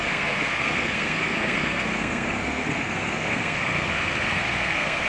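Steady rushing of a river in flood, fast brown floodwater pouring through the broken piles of a wooden bridge.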